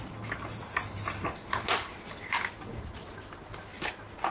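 A sheet of paper being folded and creased by hand, rustling and crackling in short scrapes, the loudest about two seconds in.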